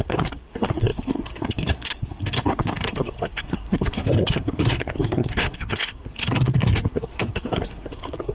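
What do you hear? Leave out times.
Pine slats and small wooden parts being handled on a plywood workbench: an irregular clatter of knocks and clacks as pieces are set down and shifted, with scraping of wood on wood between them.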